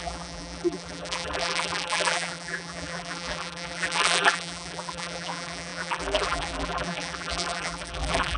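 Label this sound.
lake waves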